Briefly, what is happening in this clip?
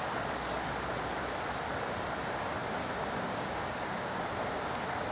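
Steady rain falling: an even hiss that neither rises nor falls, with no single drops or knocks standing out.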